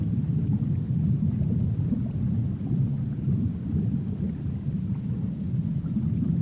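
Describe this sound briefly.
Low, dull rumbling underwater ambience: a steady, slightly churning noise of moving water with no distinct events.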